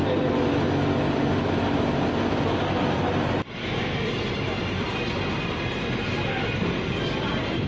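Steady running noise of a Stefab flatwork ironer with a hum of several steady tones. About three seconds in it breaks off and a duller, steady laundry-machinery noise without the clear tones takes over.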